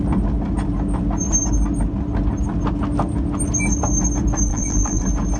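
Kobelco excavator's diesel engine running steadily, heard from inside the cab, with many irregular sharp clicks and ticks over the hum.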